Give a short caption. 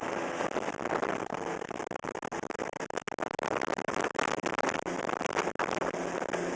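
Fast rescue boat's 200 bhp Volvo Penta engine driving its water jet, running under way with a steady rush of water and wind.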